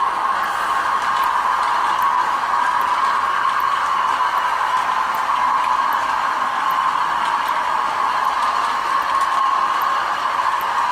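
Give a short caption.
Model railway bogie hopper wagons rolling along the track: a steady rushing rattle of small metal wheels on rail.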